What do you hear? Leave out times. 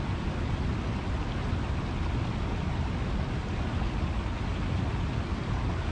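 Flowing water rushing steadily, an even unbroken rush with a deep rumble underneath.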